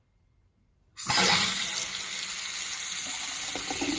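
Water running from a newly installed bathroom faucet into the sink, a steady stream that starts about a second in after a brief silence. It is the new faucet's first test after the supply lines were reconnected.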